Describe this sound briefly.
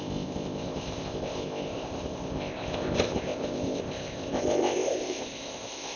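A snowboard sliding and carving over packed snow.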